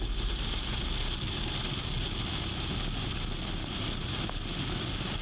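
Citabria light plane's piston engine and propeller running steadily under power, with wind rushing over an outside-mounted camera, as the plane rolls down the runway at the start of its takeoff.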